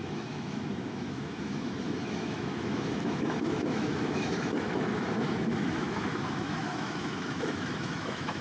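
Steady low rumble, with a handful of short, sharp knocks clustered around the middle.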